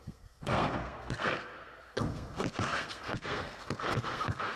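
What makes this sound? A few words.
basketball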